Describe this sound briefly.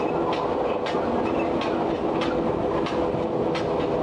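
Interior running sound of an Izuhakone Railway 1300 series electric train car at speed. A steady rumble of wheels on rail is broken by frequent clicks and clanks from the rail joints and the rattling gangway plate, over the steady hum of the air conditioning running hard.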